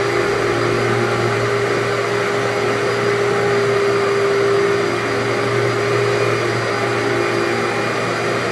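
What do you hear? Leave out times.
Commercial upright vacuum cleaner running steadily on carpet, its motor giving a constant drone with a steady pitch.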